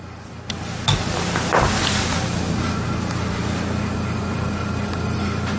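A few sharp clicks and clinks, the loudest just under one and a half seconds in, as a Samsung YP-P2 media player is handled and picked up off a glass tabletop, over a steady low hum and hiss.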